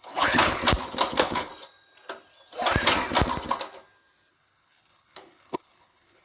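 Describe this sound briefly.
New 200 cc four-stroke single-cylinder go-kart engine being started for the first time.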